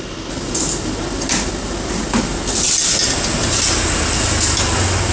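Scattered light metallic clinks and knocks of hand tools and metal parts as a large-format printer's stand and roller bars are put together. A low hum comes in about halfway.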